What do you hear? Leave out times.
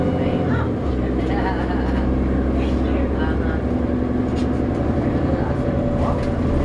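Cummins ISL diesel engine of a 2009 New Flyer D40LFR transit bus, heard from inside, pulling away and accelerating: the engine note climbs.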